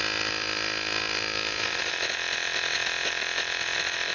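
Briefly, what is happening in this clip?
AirMoto cordless rechargeable tire inflator running, its small electric compressor pumping air into a tire with a steady mechanical drone.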